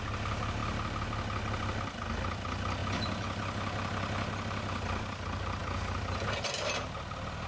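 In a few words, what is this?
tractor engine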